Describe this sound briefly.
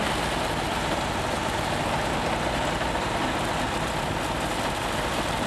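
Machinery engines running steadily near idle: the Ford 550 backhoe's engine powering the hydraulic drive of a Teagle Spiromix concrete mixer.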